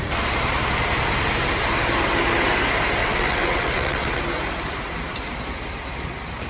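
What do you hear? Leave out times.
A bus passing close by with a low engine rumble.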